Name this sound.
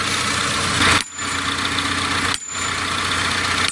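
sledgehammer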